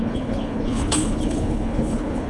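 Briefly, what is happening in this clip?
Squeezed, soaked soya chunks dropped into a stainless steel mixer-grinder jar: scattered faint taps and clicks against the metal.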